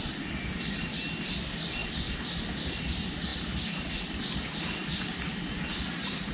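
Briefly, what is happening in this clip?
Tropical insects chirping without pause in fast pulsed trains over a high steady whine.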